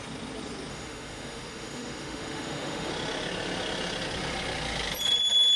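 A motor vehicle's engine running and growing louder, then a sudden loud, high-pitched steady squeal near the end.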